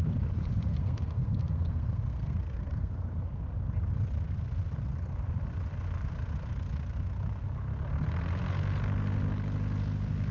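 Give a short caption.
Light single-engine propeller biplane coming in to land and rolling along the grass.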